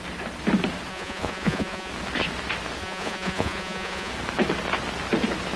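Steady, even hiss with a few faint, short knocks scattered through it.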